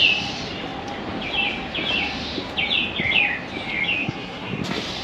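Birds chirping: a string of short, quick chirps that fall in pitch, repeated over a steady faint outdoor background.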